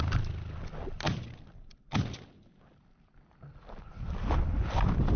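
Footsteps and dry brush crackling as boots push through desert scrub, with two sharp cracks about a second apart roughly one and a half seconds in. A short lull follows, then the walking and brush noise pick up again and grow louder.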